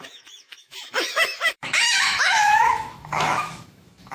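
A dog vocalizing: a few short sounds about a second in, then a louder run of drawn-out sounds that slide up and down in pitch for about a second, fading out before the end.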